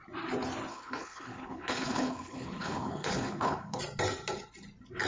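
Metal spoon stirring marinated chicken pieces in an aluminium pressure cooker, with irregular scrapes and clinks against the pot.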